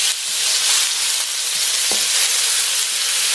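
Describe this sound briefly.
Minced garlic sizzling in hot oil in a wok: a steady frying hiss while a spatula stirs it.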